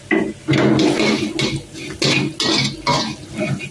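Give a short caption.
Slotted metal spatula scraping and clattering against a wok while stir-frying.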